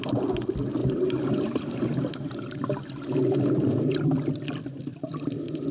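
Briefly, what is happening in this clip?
Water sloshing and gurgling.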